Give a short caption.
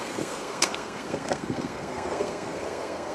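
BMX bikes riding on a concrete skatepark.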